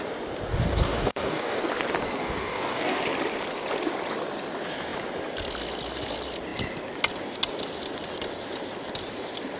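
A hooked trout splashing at the surface, then steady river and rain noise as the fish is played on a fly rod. About five seconds in, a fly reel's ratchet drag buzzes briefly, with a few sharp clicks after it.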